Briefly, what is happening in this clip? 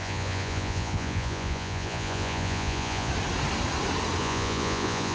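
Steady rushing wash of surf on a sandy beach, with a low steady hum underneath.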